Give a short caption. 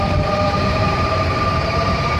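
Two coupled Z 23500 / Z 24500 double-deck electric multiple units pulling away: the electric traction motors whine in several tones that rise slowly in pitch as the train gathers speed, over the rumble of wheels on rail.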